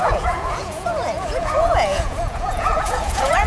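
German shepherd whining with a high, wavering pitch, broken by a few short yips, during Schutzhund bite-sleeve work.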